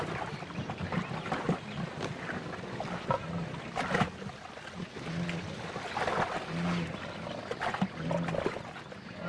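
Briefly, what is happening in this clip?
Lioness growling as she wrestles a wildebeest at the edge of shallow water, with irregular splashes and thuds from the struggle.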